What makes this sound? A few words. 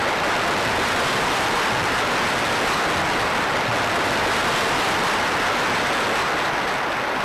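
noise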